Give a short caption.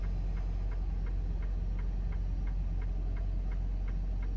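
Semi-truck running with a steady low rumble.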